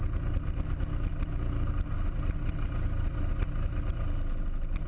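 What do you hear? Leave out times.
Steady hum of a racing kart's engine after a crash.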